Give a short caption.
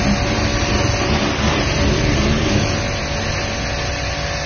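Pressure washer running steadily, its motor humming under the hiss of the high-pressure water jet splattering on a car's metal body panels and wheel.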